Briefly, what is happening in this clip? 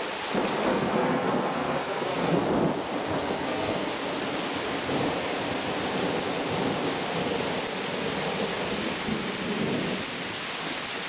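Heavy rain falling steadily in a thunderstorm.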